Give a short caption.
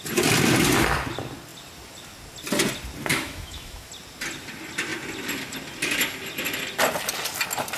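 Fieldstones clattering against each other and against the steel tray of a wheelbarrow, in repeated loud bursts with single knocks between, as stones are loaded into the barrow and tipped out.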